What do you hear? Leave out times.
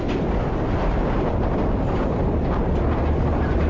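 Steady rush of wind and road noise from a moving Honda BeAT scooter.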